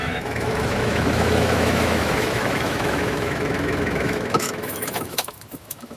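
A pickup truck (ute) running, with engine hum and rushing road noise that swells and then fades. A few sharp clicks and knocks come about four and a half seconds in.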